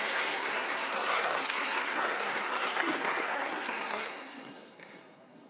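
Audience applauding, steady at first and then dying away about three and a half to four and a half seconds in.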